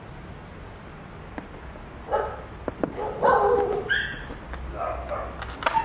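A dog barking and yipping in short calls that start about two seconds in, with a few light clicks from a cardboard box being handled.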